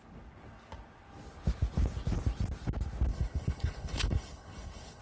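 Fingertips patting face cream into the skin: a quick, irregular run of soft, low pats starting about two seconds in, with one sharp click about four seconds in.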